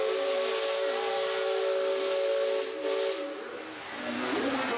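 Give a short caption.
Riverboat steam whistle blowing one long, steady blast of several notes sounding together.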